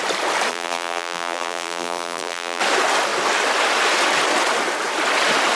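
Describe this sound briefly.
Small waves breaking gently and washing up a sandy beach.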